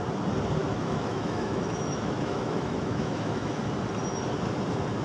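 Metal lathe running with a steady, even mechanical noise while it machines a threaded steel foundation bolt.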